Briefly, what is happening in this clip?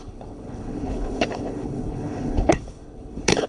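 Fishing rods and a reel being handled against the boat's rod holders and rail while a tangled line is sorted out: irregular sharp knocks and clicks, about nine of them.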